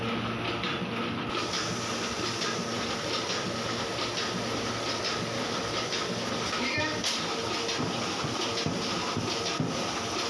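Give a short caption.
Two-colour offset printing press running steadily: a dense, continuous mechanical clatter with many quick clicks over a constant hum.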